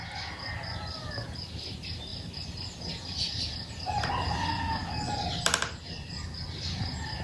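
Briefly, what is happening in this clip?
Roosters crowing several times in the background over a steady low rumble, with a faint high-pitched pulsing tone running under it all and a few sharp clicks.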